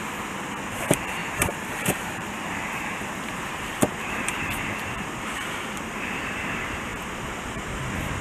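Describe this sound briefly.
Steady rush of water pouring over a spillway.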